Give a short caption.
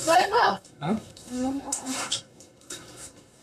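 Cutlery clinking and scraping against a bowl as instant noodles are stirred and eaten, in irregular bursts.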